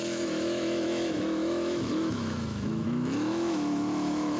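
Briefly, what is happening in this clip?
Off-road race vehicle's engine revving hard, its pitch rising and falling over and over as the throttle is worked, with short drops to low revs several times.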